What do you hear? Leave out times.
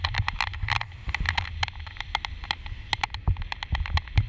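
Wind rumbling on the microphone of a camera worn while parasailing, broken by many sharp, irregular clicks and knocks.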